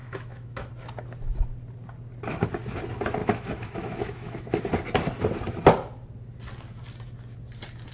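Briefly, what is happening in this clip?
Trading-card box and pack wrapper being torn open and crinkled by hand.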